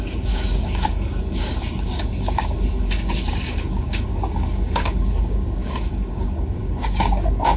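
Rustling and crinkling of clear plastic packaging being handled and unwrapped, with scattered light clicks and one sharp click about seven seconds in, over a steady low hum.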